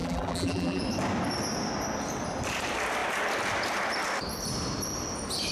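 Basketball game sounds on an indoor wooden court: sneakers squeaking in short high chirps and a basketball bouncing. A rushing noise comes in about two and a half seconds in and fades about a second and a half later.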